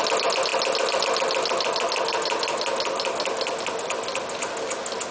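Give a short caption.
Home-machined McCabe Runner single-acting model air engine running on compressed air, ticking with each stroke. The ticks start quick and close together.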